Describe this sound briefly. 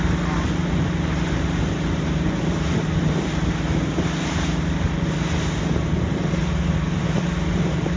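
Fishing boat under way: its engine drones steadily while water rushes past the hull and wind buffets the microphone.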